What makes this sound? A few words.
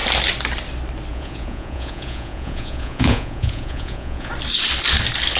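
foil wrapper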